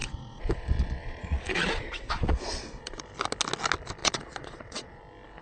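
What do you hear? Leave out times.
Knocks and clatter of fishing gear being handled on a bass boat's deck.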